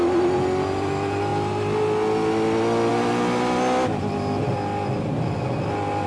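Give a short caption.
V8 engine of a Ford Trans Am TA-class race car heard from inside the cockpit, pulling hard with its pitch climbing steadily as the car accelerates.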